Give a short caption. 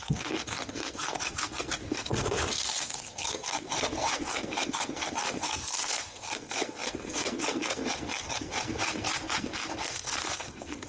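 Close-up chewing and biting of lump charcoal.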